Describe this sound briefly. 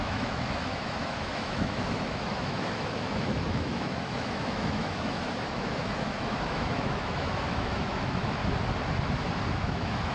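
Water and riders rushing down an enclosed water slide tube: a steady, loud wash of noise.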